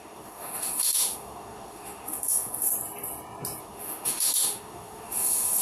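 A flat iron clamping and sliding through hair: a few short, hissy rustles and clicks, the two loudest about half a second in and about four seconds in.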